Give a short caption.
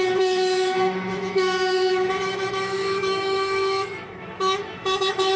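Lorry air horns blowing as decorated trucks drive past: long held blasts.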